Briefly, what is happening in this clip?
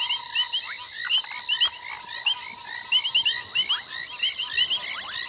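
A night chorus of many frogs: a dense overlap of short, high chirps repeating quickly and continuously, over steady high tones.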